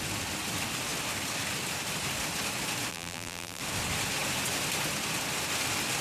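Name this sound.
rain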